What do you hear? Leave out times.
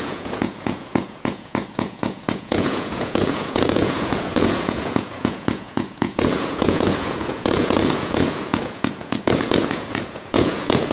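A 239-shot consumer fireworks compound cake firing in rapid succession.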